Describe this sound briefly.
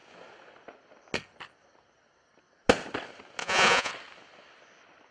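A Bright Star '1 Minute Ride' 500-gram, 42-shot consumer fireworks cake firing.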